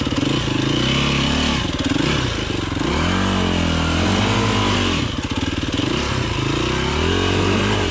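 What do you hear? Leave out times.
Yamaha enduro dirt bike's engine being ridden hard, revving up and dropping back again and again through throttle changes.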